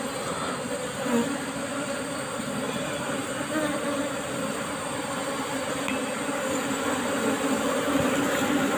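A disturbed colony of Asian honeybees (Apis cerana), their nest opened and combs cut out, buzzing in a steady hum. A single sharp click sounds a little past the middle.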